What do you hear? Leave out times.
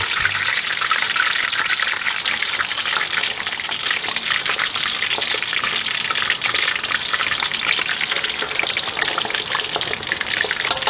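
Pork pieces deep-frying in hot oil in a wok.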